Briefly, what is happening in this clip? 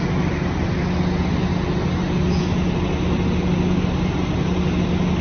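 A heavy vehicle's engine hums steadily.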